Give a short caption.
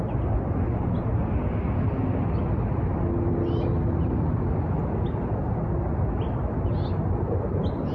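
Small birds chirping in short, scattered calls over a steady low rumble of street background.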